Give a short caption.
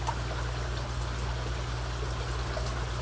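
Koi pond water running and trickling steadily, with a low steady hum underneath.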